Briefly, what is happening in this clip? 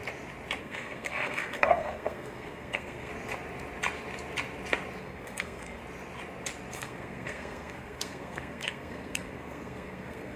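Close chewing of crunchy food, squid skin and raw vegetables, heard as irregular crunches. Cutlery clicks on the plate now and then, over a steady background hiss.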